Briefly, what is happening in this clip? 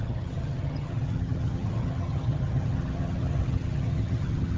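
Road traffic.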